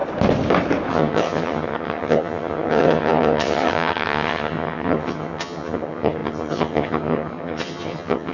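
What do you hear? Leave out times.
Many fireworks going off at once across the town: a continuous crackle of scattered bangs and firecrackers, near and far.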